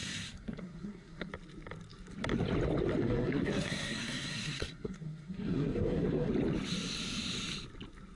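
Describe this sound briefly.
Scuba diver breathing through a regulator underwater.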